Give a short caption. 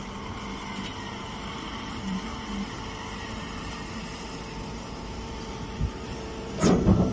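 Hydraulic straw baler's power unit running, a steady hum made of several fixed tones.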